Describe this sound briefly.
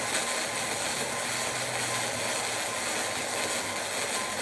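Flux-core wire-feed welding arc from a Lincoln Pro MIG 140, running steadily and spatter-heavy without shielding gas.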